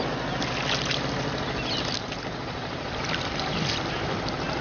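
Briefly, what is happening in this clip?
Rowboat being rowed on a river: the oar splashes and knocks now and then over a steady low rumble of water and wind.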